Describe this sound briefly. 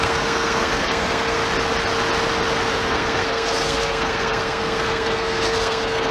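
Electric motor and propeller of an Arrows Prodigy RC plane running at a steady high pitch, heard from on board the plane.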